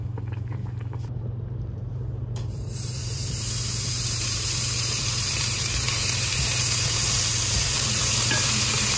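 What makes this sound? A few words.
frying meat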